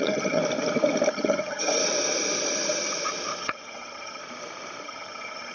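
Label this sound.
scuba regulator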